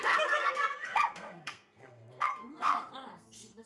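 A small dog barking several times in short bursts, among people's voices.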